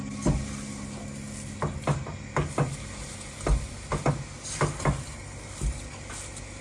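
Thick choux pastry dough being stirred in a saucepan on low heat, with about a dozen irregular knocks of the stirring utensil against the pan. This is the stage where the cooked dough is worked until its moisture is driven off.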